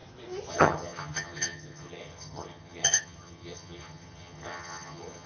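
A metal fork clinking against a plate a few times, with brief ringing. The sharpest clink comes a little past the middle.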